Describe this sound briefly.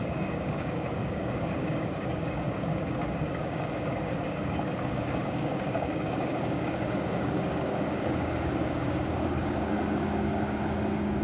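Rice combine harvester running steadily while cutting and threshing rice.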